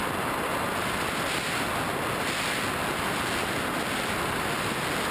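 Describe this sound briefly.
Steady loud rush of airflow over the onboard GoPro's microphone as an FPV flying wing cruises, with the wing's motor and propeller running under it as a faint steady whine.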